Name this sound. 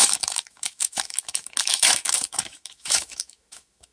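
foil wrapper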